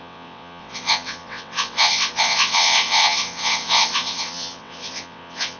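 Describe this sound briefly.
Small wax pellets poured from a cup into an enamel measuring jug.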